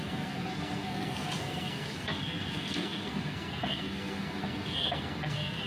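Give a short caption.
Steady background hum with a few faint metallic clicks as a nut is spun by hand onto a scooter's axle.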